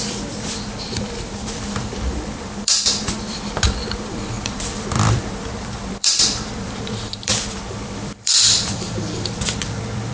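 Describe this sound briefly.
Tools of a Victorinox Tinker Swiss Army knife, freshly oiled, snapping open and shut against their backsprings.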